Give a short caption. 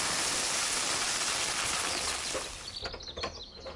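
Toy tractor and tipper trailer worked on sand: scattered clicks and scrapes.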